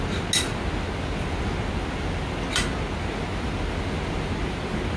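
Two light clinks of a kitchen utensil against a dish, about two seconds apart, each ringing briefly, over a steady background hiss.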